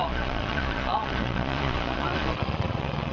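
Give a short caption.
Scattered voices of a group of people talking outdoors over a steady low rumble.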